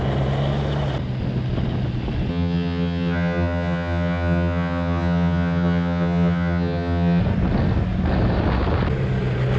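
Snowmobile engine running steadily while riding across a frozen lake, with track and wind noise; the engine note and loudness jump abruptly a few times.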